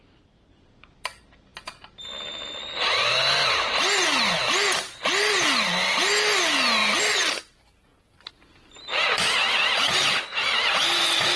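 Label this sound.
power tool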